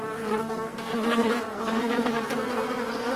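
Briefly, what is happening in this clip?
Flies buzzing in flight: a continuous, droning wing buzz with a low pitch that gently wavers up and down.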